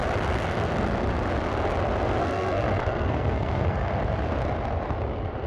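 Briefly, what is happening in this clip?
F-15E Strike Eagle's twin Pratt & Whitney F100 turbofans on full afterburner for takeoff.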